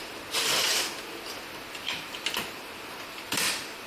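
Hands unplugging small plastic cable connectors from an LCD monitor's circuit board and handling its sheet-metal chassis: brief rustling, then a few scattered sharp clicks, the loudest about three seconds in.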